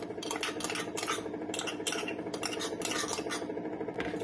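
Metal spoon scraping and tapping inside a stone mortar, several irregular scrapes and clicks a second, as crushed ginger and green chilli paste is scraped out into a bowl.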